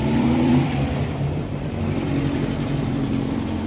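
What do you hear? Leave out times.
Street traffic.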